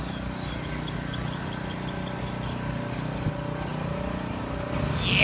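A steady engine drone holding one even pitch throughout, with no change in speed.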